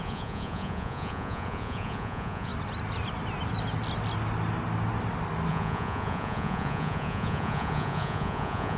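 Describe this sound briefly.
Steady low engine drone around a railway yard, with small birds chirping over it now and then.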